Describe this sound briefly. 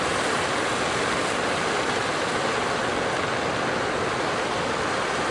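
Steady rushing noise of choppy surf and breaking waves, with the engines of wooden fishing boats running under it.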